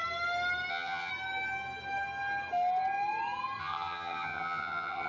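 Fire engine siren wailing: a long tone that rises and then holds steady, with a second siren tone gliding upward over it about three seconds in. Near the end the pitch drops and begins to rise again.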